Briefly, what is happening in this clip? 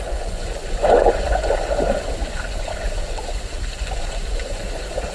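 Muffled underwater sound picked up by a submerged camera.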